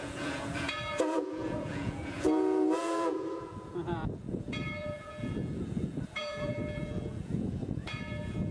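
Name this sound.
steam locomotive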